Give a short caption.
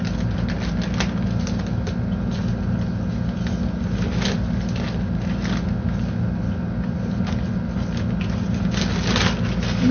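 Plastic salad-kit bag crinkling in short bursts as it is handled and shaken, over a steady low hum.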